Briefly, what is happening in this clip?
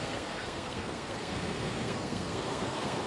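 Ocean surf washing onto a beach, a continuous noise of breaking waves with wind buffeting the microphone.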